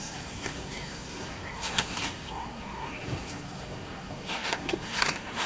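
Light clicks and scrapes of plastic and paper as toy banknotes are handled in the plastic cash drawer of a toy cash register: a couple about one and a half seconds in, then a quick cluster near the end, over a steady low hiss.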